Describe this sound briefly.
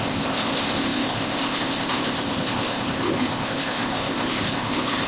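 Workshop machinery running with a steady hum and several steady tones.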